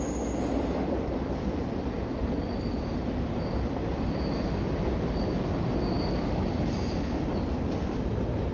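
Boxcars of a freight train rolling past: a steady rumble of steel wheels on rail, with faint high wheel squeals coming and going.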